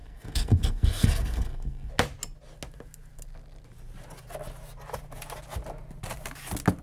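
Rigid polystyrene foam insulation board being handled and a caulking gun laying foam board adhesive: scattered scrapes, creaks and clicks, with one sharp click about two seconds in.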